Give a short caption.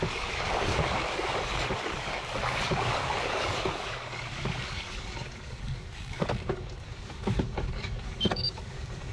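Gravel bike tyres rolling and splashing through shallow standing water on a dirt road, with wind rumble on the microphone.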